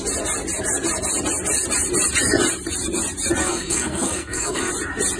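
A paintbrush scrubbing on wet paint-covered easel paper: faint, soft rubbing strokes repeated about three times a second.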